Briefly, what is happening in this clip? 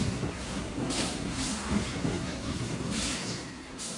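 Bare feet shuffling and stepping on tatami mats, with uniforms rustling and irregular thuds of bodies landing and rolling on the mats.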